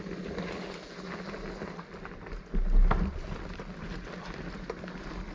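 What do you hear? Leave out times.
Mountain bike on a dirt trail.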